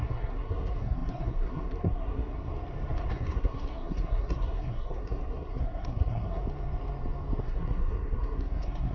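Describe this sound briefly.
Riding noise of an electric cruiser bike at about 20 mph on pavement: a steady, heavy rumble of wind on the microphone and tyres on the path, with a steady hum and scattered small clicks and rattles.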